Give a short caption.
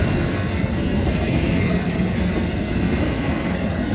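Double-stack intermodal freight train's well cars rolling past.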